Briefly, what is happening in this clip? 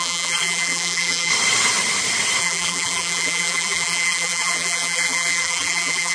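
F-15E Strike Eagle twin turbofan jet engines running on the ground.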